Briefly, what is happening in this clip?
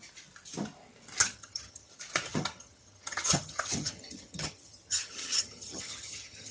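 Scrapbook paper and kraft board being handled.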